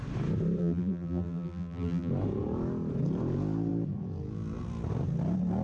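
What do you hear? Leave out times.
ATV engine revving up and down over and over as it is ridden.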